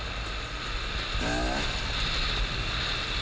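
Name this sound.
motorcycle engine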